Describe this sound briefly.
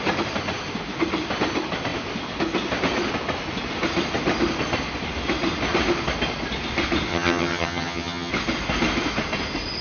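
A container freight train's flatcars rolling past, the wheels clattering in a steady rhythm over the rail joints.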